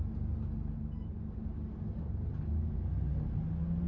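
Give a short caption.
Scania K230UB city bus's diesel engine and drivetrain heard on the move.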